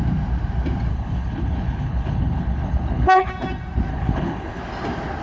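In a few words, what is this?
diesel locomotive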